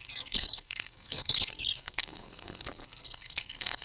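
Handling noise on a keychain camera taped to a model rocket: hands gripping and rubbing the rocket body and tape right at the camera's microphone, giving scuffing, squeaky rubbing and clicks in irregular bursts. The bursts are densest in the first two seconds, then thin to scattered clicks.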